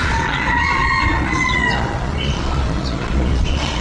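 A rooster crowing: one long call in the first two seconds, over a steady low rumble.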